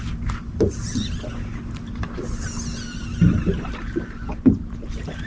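Fishing reel and line working against a hooked striped bass: several long whines that fall in pitch, over a steady low hum, with a few short thumps about a third and four-fifths of the way in.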